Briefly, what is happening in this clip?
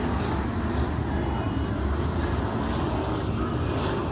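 A field of winged sprint cars running on a dirt oval, the engines droning loud and steady.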